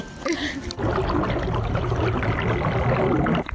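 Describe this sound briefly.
Swimming-pool water heard through a camera held underwater: short bubbling gurgles.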